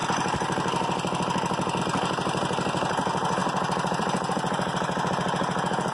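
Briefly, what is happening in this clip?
Manco go-kart's small engine running.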